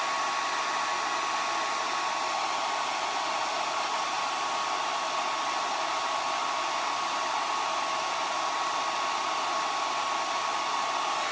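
Handheld hair dryer blowing steadily, a rush of air with a thin steady whine, switched off near the end. It is drying freshly dabbed acrylic paint.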